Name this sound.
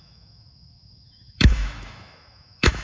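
rifle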